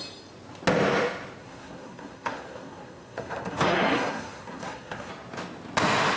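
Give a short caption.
Plastic retaining clips of a 2003 Honda Civic rear door trim panel popping loose as the panel is pried away from the door.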